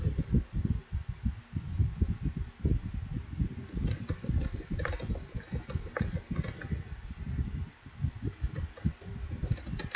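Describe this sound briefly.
Continuous typing on a computer keyboard: rapid, irregular keystrokes clicking one after another.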